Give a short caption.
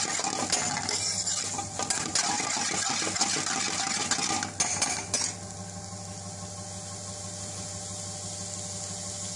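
Chicken pieces and onions sizzling in a wok over a steady low hum, with a metal spatula scraping and clattering against the pan in two spells of stirring.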